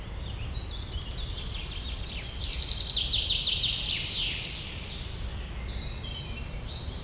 Reinhardswald, Deutschland, birds and airplanes - birds and airplanes
Fuldatal, Germany, 27 May